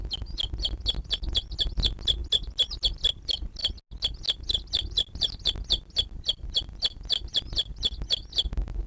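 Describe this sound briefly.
Booted eagle chick begging while being fed.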